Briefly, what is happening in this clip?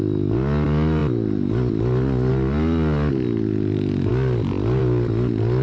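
Pit bike's single-cylinder four-stroke engine revving up and down again and again as it is ridden over rough trail, heard close up from the bike itself. Short knocks and rattles from the bike over the bumps run through it.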